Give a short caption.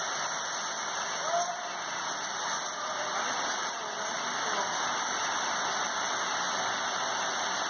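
Air casters lifting and floating a large boat on compressed air, giving a steady loud hiss of escaping air that runs on without a break.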